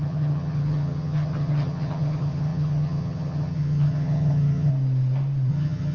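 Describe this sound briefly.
Hitachi Zaxis 200 hydraulic excavator's diesel engine running under working load, its steady hum dipping and rising in pitch several times as the hydraulics take load, with scattered sharp cracks and knocks from the machine working among the trees.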